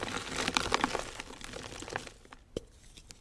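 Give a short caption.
Hands crushing and crumbling slabs of gym chalk into a tray of loose chalk and baby powder: dry crackling crunches and gritty crumbling in irregular bursts, with a sharp snap here and there.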